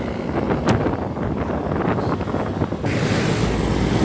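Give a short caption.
Wind rushing and buffeting over a phone's microphone on a moving motor scooter.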